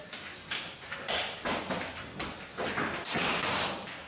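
Silat partner drill: a quick series of sharp slaps and dull thuds as strikes land on a training partner's body and bare feet step on a mat, with a louder rushing swish about three seconds in.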